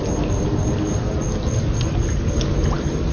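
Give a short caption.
Insects trilling steadily in a high, even drone over a low rumbling background noise.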